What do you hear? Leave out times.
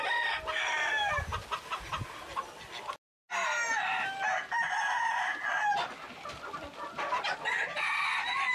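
Hens clucking and calling in repeated, bending calls, around a hen that is about to lay an egg.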